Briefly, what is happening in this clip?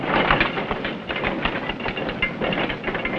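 Rock and rubble clattering and scraping as miners dig with hand tools and load it into an ore car, a dense, irregular run of knocks.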